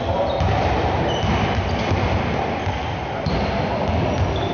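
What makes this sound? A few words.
basketball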